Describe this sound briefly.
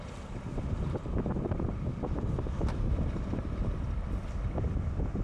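Wind buffeting the microphone in a low, uneven rumble over a fire engine's motor running steadily, with a few scattered knocks.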